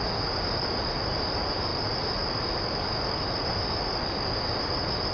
Early morning in the mountains, Insect noise, Stream sound, Birds sound
Zoom H2n MS+XY
Taitung County, Taiwan, 6 April 2018